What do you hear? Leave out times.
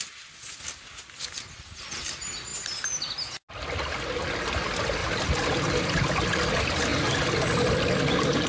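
Water pouring out of a culvert pipe and trickling over stones in a shallow stream, a steady splashing rush.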